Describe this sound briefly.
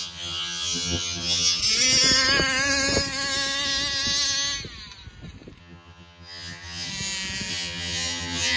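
Gas two-stroke engines of large-scale RC cars revving up and down over and over as they are driven, the pitch rising and falling with each burst of throttle.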